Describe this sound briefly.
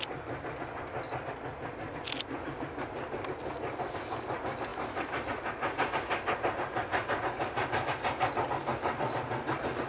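Narrow-gauge steam train running.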